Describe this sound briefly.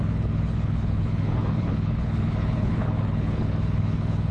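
A road vehicle's engine running at a steady speed while driving, a constant low drone of engine and road noise.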